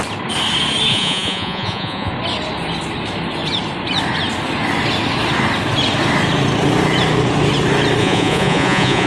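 Street traffic ambience with a motor scooter engine approaching and getting gradually louder over the second half, while birds call repeatedly in the background.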